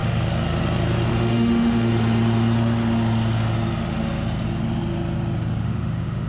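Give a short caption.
Stand-on commercial zero-turn mower running steadily under load as it mows.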